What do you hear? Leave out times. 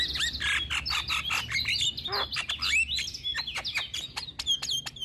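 Javan myna chattering and singing: fast runs of clicks, rattles and whistled notes.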